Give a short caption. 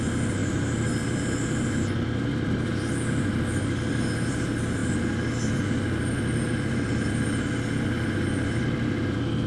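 Cabochon grinding machine's motor running steadily while dichroic fused glass is pressed against its wet diamond wheel to rough out the shape.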